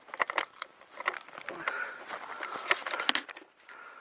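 Irregular crunching, crackling and clicking of dry leaves and brush underfoot while moving with the crossbow, with a few sharper clicks about three seconds in.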